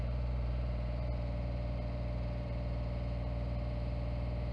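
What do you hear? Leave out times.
Genie articulating boom lift's engine running steadily while its hydraulic boom and platform are moved.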